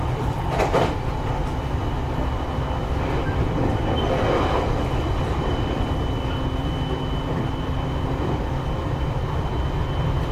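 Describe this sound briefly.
Running noise heard inside a JR East E721-series electric multiple unit travelling between stations: a steady rumble of wheels on rail with a faint steady high tone, and a few sharp clicks scattered through it.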